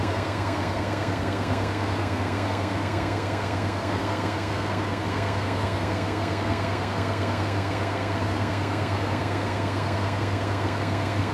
Poznan, Jezyce district, office - stand-alone AC
a ancient, stand-alone AC unit. looks and sounds as if it was able to bend time and space.
18 June, 17:21